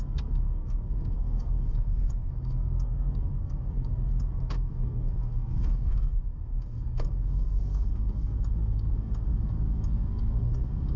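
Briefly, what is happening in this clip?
A 2021 Toyota Fortuner 2.7 petrol SUV being driven, heard from the driver's seat: its naturally aspirated four-cylinder engine and tyres make a steady low rumble.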